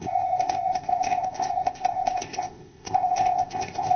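Morse code sent by hand on a straight key: a tone of about 700 Hz keyed into dots and dashes, with the key's contacts clicking on each element and a short break about two and a half seconds in. It is the CW signal of a home-brew 1-watt QRP transmitter as it goes out.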